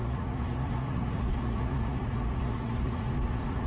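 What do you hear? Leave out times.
Pencil drawing on sketchbook paper.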